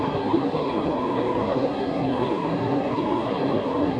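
CSX freight train's hopper cars rolling past at a grade crossing: a steady rumble of wheels on rail.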